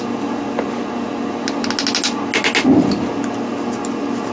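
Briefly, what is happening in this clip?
Quick clusters of sharp clicks over a steady low hum.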